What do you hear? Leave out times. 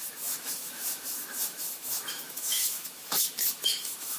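Fingertips rubbing dried exfoliating gel off facial skin, making faint, quick, even rubbing strokes.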